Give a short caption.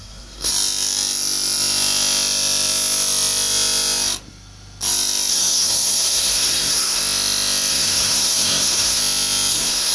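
Electric motor turning an abrasive grinding wheel.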